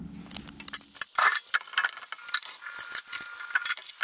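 Precision Matthews 1440TL metal lathe's motor hum stops about a second in. Then come sharp metal clinks and rattling as the chuck key is fitted and worked in the lathe chuck, with a thin steady high tone through the second half.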